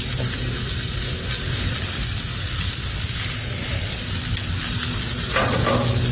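Chicken gizzards and Italian sausages sizzling on a charcoal grill grate, a steady hiss with scattered faint crackles, as the meat nears doneness.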